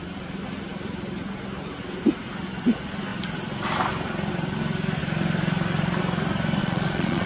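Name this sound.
motor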